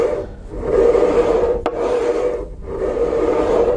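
Flexo plate cutter's blade head sliding along the cutter bar, scoring a flexographic plate in three light strokes, with a sharp click about two seconds in. This is the first cut that takes most of the waste off the plate's edge.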